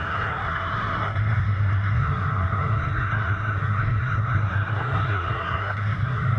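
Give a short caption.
Two-seater IndyCar's engine at speed on a race track, heard onboard. Its pitch climbs as it accelerates.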